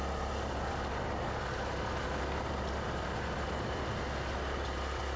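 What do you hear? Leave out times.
Yamaha Serow trail bike's single-cylinder four-stroke engine running steadily while riding along a dirt forest road, with a constant low hum.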